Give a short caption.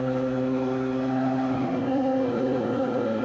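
Pulsed DC stepper motor (the ReGen-X) running on a test bench, a steady electric hum with a strong tone and overtones.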